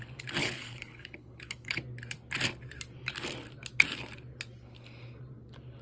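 Handling noise from a toy being picked up and turned over: a run of sharp clicks and short crinkly rustles, with the sharpest click about three and a half seconds in, then fading to a few faint ticks.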